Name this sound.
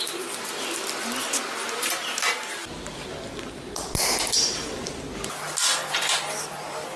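drill and pliers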